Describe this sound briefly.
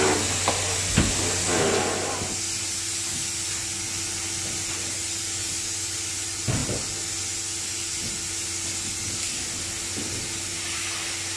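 Spray foam gun hissing steadily as 2 lb closed-cell foam is sprayed onto the ceiling, over a steady low hum.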